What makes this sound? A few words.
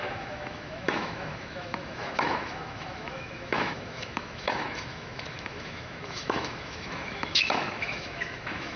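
tennis racket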